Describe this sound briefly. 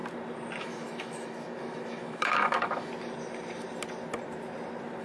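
Small clicks and taps of a screwdriver and tablet parts being handled on a wooden tabletop.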